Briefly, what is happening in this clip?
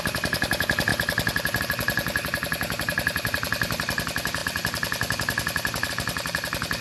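A belt-driven single-cylinder air compressor pump and its electric motor running steadily.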